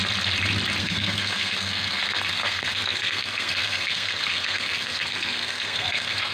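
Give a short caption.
Two whole tilapia frying in hot oil in a pan, sizzling steadily with scattered crackles and spatters.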